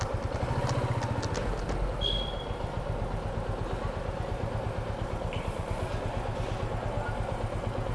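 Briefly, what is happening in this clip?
Royal Enfield Meteor 350's single-cylinder engine running at low speed as the motorcycle rolls slowly, a steady rapid exhaust beat.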